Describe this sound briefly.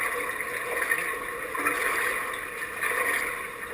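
Pool water lapping and sloshing at the surface, with small irregular splashes and clicks from kayaks rocking nearby, heard through a half-submerged camera housing.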